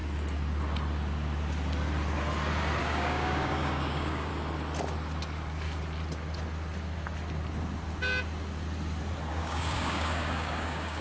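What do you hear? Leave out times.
Steady low hum of a motor vehicle's engine running close by.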